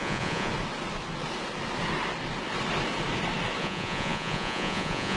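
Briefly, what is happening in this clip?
Steady road and wind noise inside a car's cabin while it cruises along a highway.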